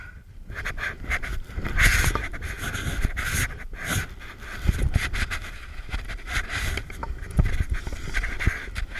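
Snowboard sliding and scraping over packed snow, with wind rumbling on the body-mounted camera's microphone, getting louder about half a second in. The rider breathes hard throughout.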